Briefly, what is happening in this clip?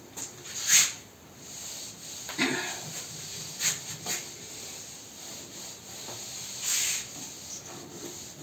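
Hand-held whiteboard eraser rubbing across a whiteboard in repeated wiping strokes, with a few short louder knocks and swipes scattered among them.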